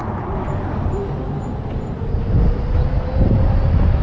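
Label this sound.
car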